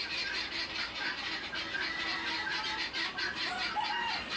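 Chickens clucking and calling, a dense run of short rapid calls.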